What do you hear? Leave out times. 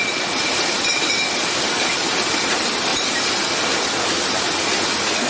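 Glass bottle labeling line running: a steady mechanical clatter from the conveyor and labeler, with glass bottles clinking against each other and a faint, steady high whine that fades in and out.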